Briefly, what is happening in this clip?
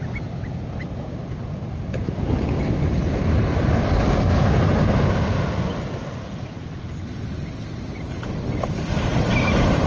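Ocean surf breaking on a sandy beach and washing up the shore.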